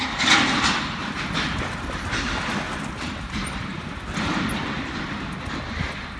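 Bicycle rolling over cracked, patched asphalt, rattling and clattering irregularly over the bumps, with wind rumbling on the microphone.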